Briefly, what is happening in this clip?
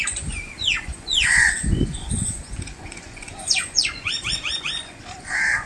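Common mynas calling: a mix of short whistled notes and harsh, scratchy chatter.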